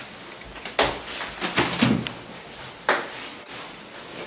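A cat climbing and dropping down a tulle curtain: the curtain shakes and rustles in about three sudden bursts, each fading away.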